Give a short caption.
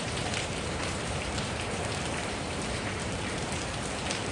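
Steady rain falling on the ground and surfaces.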